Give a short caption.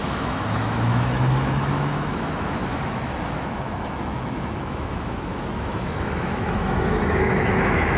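Town road traffic heard from a moving bicycle: cars driving past with steady tyre and road noise, their engines rising in pitch a few times as they pull away.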